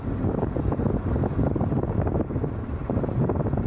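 Wind buffeting the microphone on the deck of a moving coaster ship: an uneven, rumbling gusty noise with no clear pitch.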